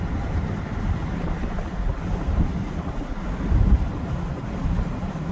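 Steady rush of wind and road noise from a moving vehicle, with wind buffeting the microphone and a stronger low gust about three and a half seconds in.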